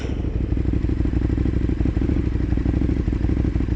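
KTM motorcycle engine running at low, steady revs, a dense low pulsing that neither rises nor falls.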